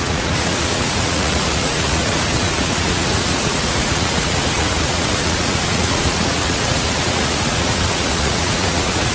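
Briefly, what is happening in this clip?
Steady, even hiss like static, spread across all pitches, with no change in level and no distinct sounds in it.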